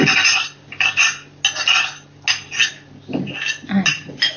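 Metal forks clinking and scraping against ceramic plates and a bowl as noodles are served, in a quick, irregular series of short clinks.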